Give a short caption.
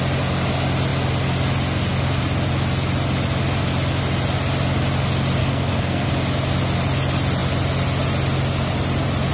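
Multicrop thresher running steadily while threshing paddy: a continuous low mechanical hum under a constant rushing noise of straw and chaff being blown through the machine.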